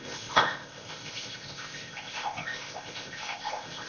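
Water running steadily from a kitchen tap, with one sharp clack about half a second in.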